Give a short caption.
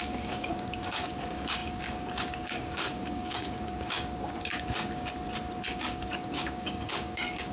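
Wooden chopsticks clicking and scraping against a glass bowl, with chewing in between, over a faint steady hum.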